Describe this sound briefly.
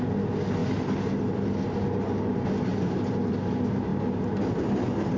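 EA-class electric locomotive running at speed, heard from the cab: a steady hum from the traction equipment over the rolling noise of wheels on rail, with some light clicks.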